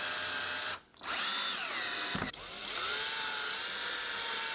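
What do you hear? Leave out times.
Power drill driving 1.5-inch wood screws into wooden boards.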